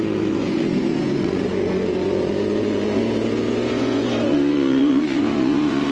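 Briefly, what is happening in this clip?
Supermoto motorcycle engine heard from on board while riding.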